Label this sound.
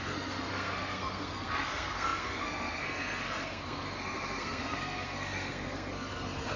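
pig barn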